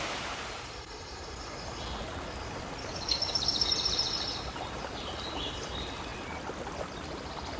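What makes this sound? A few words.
stream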